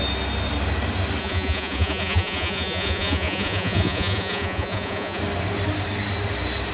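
Long coal train of hopper wagons rolling past, a steady rumble of wheels on rail.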